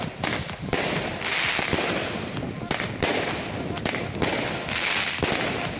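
Fireworks going off overhead: a close succession of loud bangs with continuous crackling between them.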